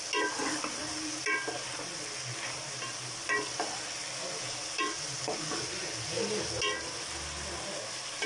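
A spoon stirring keema and fried bitter gourds in hot oil in a pan: a steady sizzle, with the spoon clinking and ringing against the pan about six times, every second or two.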